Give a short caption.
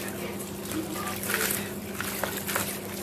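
Gritty white cement crumbled by hand into a basin of water and squeezed and swished through it: wet splashing, sloshing and dripping with a gritty crunch, over a steady low hum.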